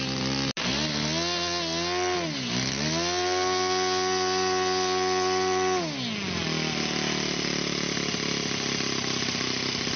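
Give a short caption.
Saito 14 cc four-stroke model aircraft engine running on the ground with its propeller spinning, being revved up and down.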